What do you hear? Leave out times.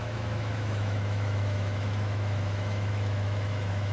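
John Deere tractor's diesel engine running at a steady speed, heard from inside the cab as a continuous hum.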